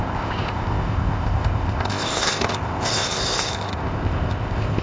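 Spinning reel's drag buzzing in two bursts, the first under a second and the second about a second long, as a hooked salmon pulls line off. Underneath is a steady low rumble.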